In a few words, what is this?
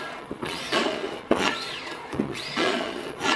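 chip cutter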